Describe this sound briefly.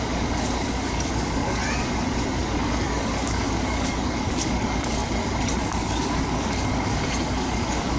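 Steady outdoor background rumble and hiss, with a faint steady hum. There are a few short knocks.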